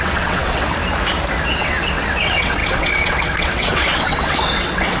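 Outdoor ambience: a scattering of short bird chirps, thickest in the second half, over a steady background hiss.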